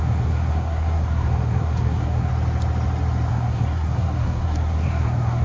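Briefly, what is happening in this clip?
Abra water taxi's diesel engine running steadily, a loud, even low drone heard from aboard the boat.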